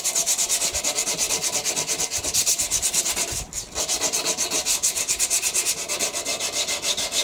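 Sandpaper rubbed by hand on the bare steel tubing of a Suzuki LTZ 400 quad frame, in quick, even back-and-forth strokes with a brief pause about three and a half seconds in. This is the final stage of sanding the frame before painting.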